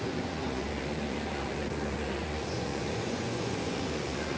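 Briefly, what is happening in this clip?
CC206 diesel-electric locomotive's engine running loud and steady at close range during shunting, a deep, even engine drone.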